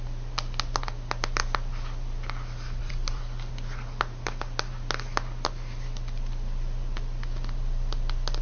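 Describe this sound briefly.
Long fingernails tapping and scratching on a smartphone case (Samsung Galaxy S5), a quick, irregular run of sharp clicks and scrapes, with a steady low hum underneath.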